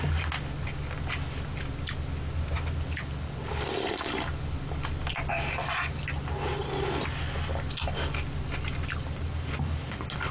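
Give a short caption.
A person eating close to the microphone: quiet chewing and mouth sounds, with scattered clicks and taps of a spoon against foam and plastic food containers and a few brief louder noises, over a steady low hum.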